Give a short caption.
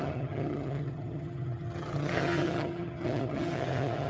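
Monster truck's supercharged V8 engines revving hard, their pitch rising and falling over and over as the throttle is opened and closed, with a few short sharp knocks in between.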